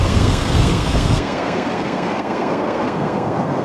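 Ocean surf churning with a deep rumble. It cuts off suddenly about one and a half seconds in, giving way to a quieter, steady noise without the low rumble.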